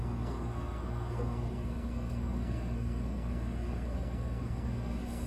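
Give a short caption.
Commuter train interior: the steady low rumble of the car.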